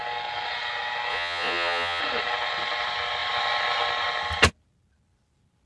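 Zenith Trans-Oceanic H500 tube shortwave radio's speaker hissing with static, faint steady tones running through it, as the dial is tuned off a station. About four and a half seconds in, a sharp click and the sound cuts off.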